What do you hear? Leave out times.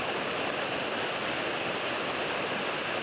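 River water rushing over a shallow, rocky rapid: a loud, steady wash of white water.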